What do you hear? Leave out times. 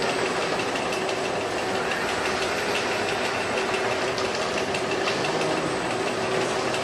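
Robotic palletizer and its packaging-line conveyors running steadily, a constant mechanical hum over dense hiss.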